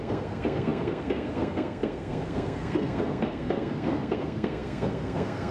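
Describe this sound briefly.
Kintetsu 5209-series electric train running through yard pointwork, its wheels clattering irregularly over rail joints and turnouts.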